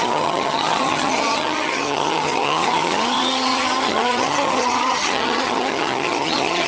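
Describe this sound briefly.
Several 1:5-scale radio-controlled race cars with small two-stroke petrol engines running together, their engines revving up and down constantly and overlapping.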